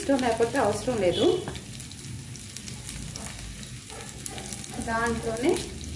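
Oil sizzling and crackling in a small steel pan as a tempering of garlic and cumin fries over a gas flame. A voice is heard over it at the start and again near the end.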